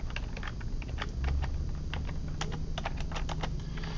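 Typing on a computer keyboard: a run of quick, irregularly spaced keystroke clicks.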